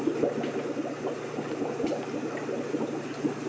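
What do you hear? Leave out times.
Aquarium water bubbling and gurgling steadily, over a low steady hum.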